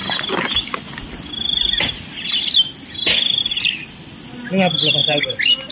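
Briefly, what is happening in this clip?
A serving spoon clinking and scraping against plastic plates and a wok as coconut-milk fish curry is dished out, in sharp scattered clicks.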